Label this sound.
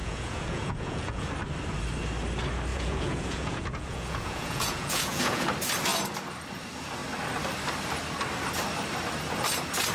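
board stacker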